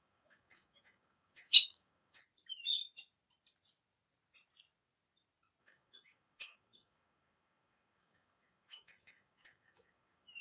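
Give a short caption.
Beryl-spangled tanager calling: many short, very high, thin chirps and twitters in irregular clusters, with brief pauses between them.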